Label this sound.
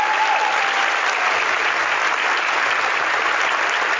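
applause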